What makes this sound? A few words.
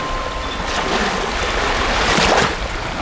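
sea waves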